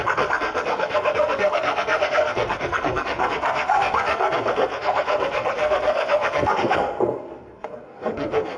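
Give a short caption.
Hand file rasping back and forth across the wooden tip of a bow in quick, steady strokes, cutting the string nock groove.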